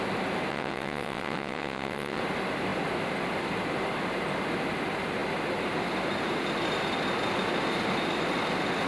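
Woollen-mill machinery running steadily, its rotating rollers and drums working blanket cloth: a continuous even mechanical rumble and hiss.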